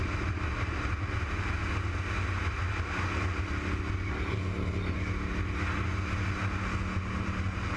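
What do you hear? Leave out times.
Honda RC51's 999 cc V-twin engine running at speed on track, heard over heavy wind rush on the bike-mounted camera's microphone.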